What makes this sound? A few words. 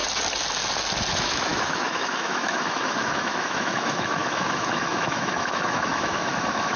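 deep frying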